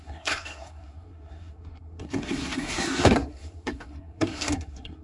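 Kitchen items being handled and moved off a counter, including a stainless gooseneck kettle lifted off a butane stove. A few brief shuffles and knocks come and go, with a longer rustle about two and a half seconds in that ends in a sharp clunk.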